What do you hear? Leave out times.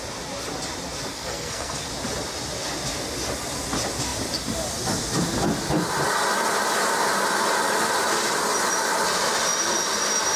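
Steam locomotive working a train, a low rumble with a few louder beats.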